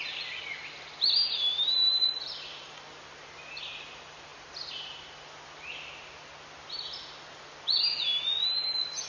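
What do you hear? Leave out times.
Several wild birds calling.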